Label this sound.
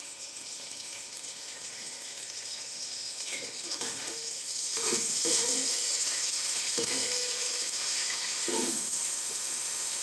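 ladle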